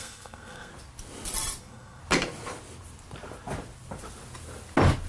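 Scattered clicks and knocks of hand tools being handled and set down at a metal lathe, with one sharp knock near the end, over a faint steady hum.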